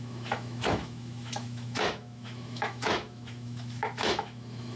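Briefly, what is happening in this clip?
Chef's knife cutting barbecued rib tips into pieces, the blade knocking on a plastic cutting board in a string of sharp, irregular chops. A steady low hum runs underneath.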